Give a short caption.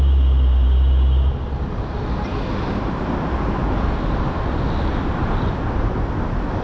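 City street traffic: a steady rumble of car engines and tyres.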